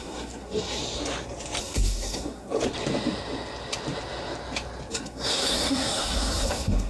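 Small clicks and taps of a precision screwdriver working against hard plastic toy parts, with a few soft knocks from handling. About five seconds in comes a long breath out through the nose, the loudest sound here.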